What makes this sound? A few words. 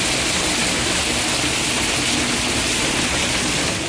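rain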